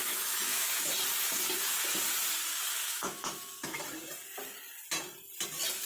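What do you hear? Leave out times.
Matchstick-cut potatoes sizzling in oil in a metal kadai while a spatula stirs and turns them.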